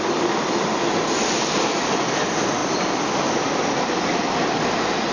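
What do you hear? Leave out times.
New York City subway train rolling through an underground station with a steady heavy rumble of wheels on rail.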